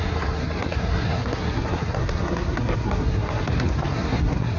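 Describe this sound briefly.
Wind buffeting the microphone during a descent under an open parachute: a steady, loud rumble with scattered crackles.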